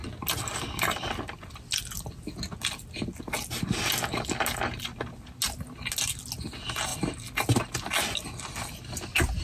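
Close-miked chewing and mouth sounds of a person eating rice and chicken, with scattered small clicks and scrapes of a plastic fork against a foam takeout container.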